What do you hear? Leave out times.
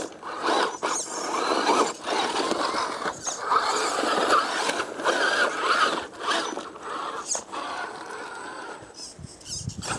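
Small electric RC rock crawler's motor and gear drivetrain whining in stop-start bursts as it works up a rock line, with sharp clicks and knocks of tyres and chassis against stone.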